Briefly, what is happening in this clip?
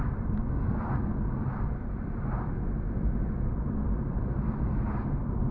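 Car driving at road speed, heard from inside the cabin: a steady low engine and tyre rumble.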